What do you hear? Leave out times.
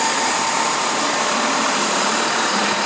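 Diesel multiple unit moving along the track, its engine and wheels making a steady running noise.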